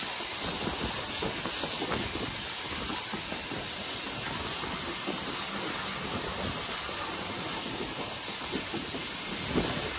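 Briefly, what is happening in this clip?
LSWR T3 class 4-4-0 steam locomotive No. 563 running at speed.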